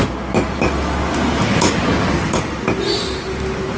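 Heavy meat cleaver chopping duck on a wooden chopping block: six sharp chops in the first three seconds, unevenly spaced.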